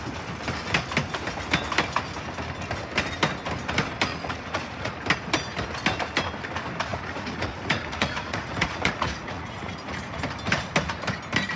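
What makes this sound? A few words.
train wheels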